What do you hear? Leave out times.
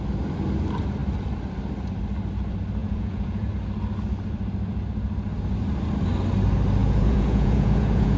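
2012 Western Star 4900 SA rear-load garbage truck's diesel engine running as the truck drives slowly across the lot.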